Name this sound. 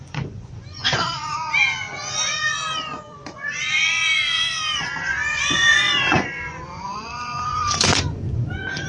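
cat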